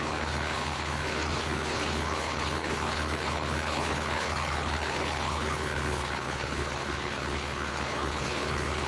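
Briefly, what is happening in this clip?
Paramotor engine and propeller running steadily in flight, a loud constant drone heard close from the pilot's harness.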